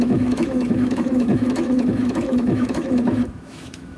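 Bernina sewing machine running steadily as it stitches paraglider line, with a steady hum and the regular tick of the needle, stopping about three and a half seconds in.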